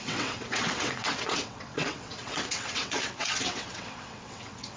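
Crunching of thin, crisp pretzel sticks being bitten and chewed up close: a quick run of sharp cracks for about the first four seconds, then dying away.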